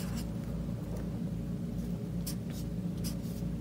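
Felt-tip marker writing on paper: a few short, faint strokes as a line and digits are drawn, over a low steady hum.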